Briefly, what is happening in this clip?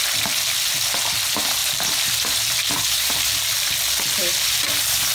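Sliced onions sizzling in hot oil in a kadai, stirred with a metal spatula that clicks and scrapes against the pan many times.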